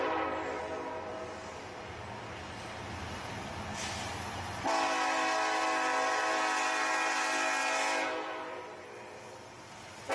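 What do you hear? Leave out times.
Horn of a Norfolk Southern EMD SD70ACe locomotive leading a freight train, sounding the grade-crossing signal: two long blasts, a short one.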